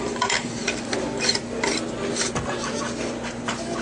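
Brass valve and copper pipe pieces clinking and scraping as they are handled: a sharp metallic clink at the start, two more about half a second in, then lighter taps and rubbing.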